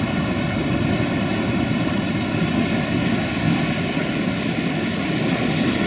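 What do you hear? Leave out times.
Waterfall and river rapids rushing.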